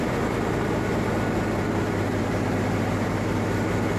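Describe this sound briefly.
Ship's engine-room machinery running: a loud, steady din of engines and pumps with several hum tones.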